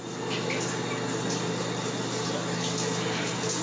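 Water running steadily from a tap into a bathtub as it fills.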